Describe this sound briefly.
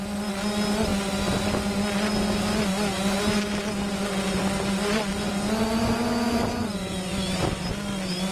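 DJI Phantom quadcopter's motors and propellers humming steadily, with wind rumble.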